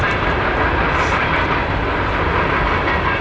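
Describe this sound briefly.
Freight cars of two passing trains, empty coal hoppers and autoracks, rolling by: a steady rumble and clatter of steel wheels on rail.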